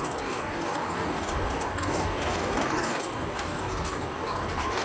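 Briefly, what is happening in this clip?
Miniature concrete mixer running: a small electric motor turns the metal-can drum through its gears, with a steady clattering rattle of the contents tumbling inside.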